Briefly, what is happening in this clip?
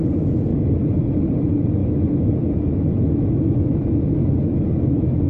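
Steady low drone of jet engines and rushing air heard inside the cabin of a Boeing 737 airliner descending on approach to land.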